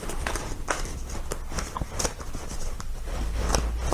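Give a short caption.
Cards being shuffled and handled by hand, a run of irregular soft clicks and snaps.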